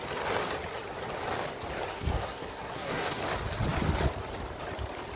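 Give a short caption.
Large plastic sheet rustling and crackling in surges as it is pulled and spread out.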